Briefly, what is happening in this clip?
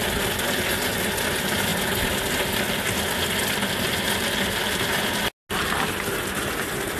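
Torrential rain falling hard and steadily, with water pouring off an overflowing roof gutter.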